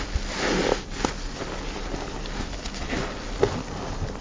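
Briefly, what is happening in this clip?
A large car wash sponge soaked with detergent being squeezed by hand, wet and bubbly, in about six separate squeezes with small crackles between them.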